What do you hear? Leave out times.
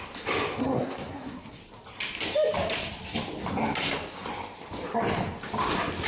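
Several dogs play-fighting, with whines and short yips among scuffling bursts of noise.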